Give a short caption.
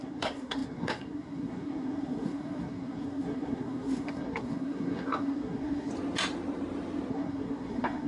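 Hands patting and slapping a lump of mashed-potato dough flat between the palms.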